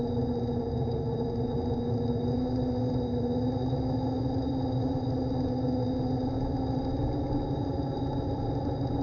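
Small electric motor of a cable-cam dolly running steadily as it travels along its wire. It makes a hum with a faint high whine above it, and the pitch rises slightly about three-quarters of the way in.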